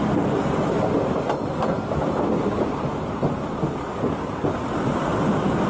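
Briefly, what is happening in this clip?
Queensland Rail 2000 class diesel rail motor running along the line, heard from on board: a steady engine hum mixed with the rumble of wheels on the rails.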